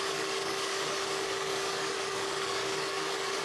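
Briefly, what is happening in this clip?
Metal lathe running steadily.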